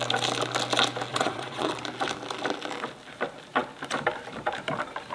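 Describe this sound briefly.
Silicone-coated balloon whisk beating a thin egg-yolk, sugar and warm-milk mixture in a glass bowl: rapid light tapping and swishing of the wires against the glass and through the liquid.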